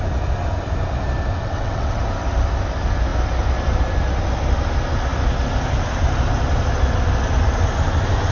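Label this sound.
truck engine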